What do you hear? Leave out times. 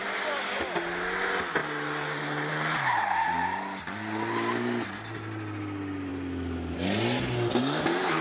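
Volvo 940 engine revving, its pitch rising and falling over and over as the car drifts sideways on a snowy road with its rear wheels spinning.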